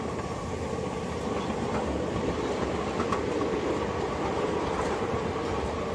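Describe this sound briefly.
Miniature train running steadily along its track, heard from on board.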